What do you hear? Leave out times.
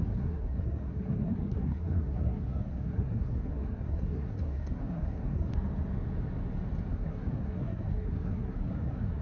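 Road noise inside a moving car.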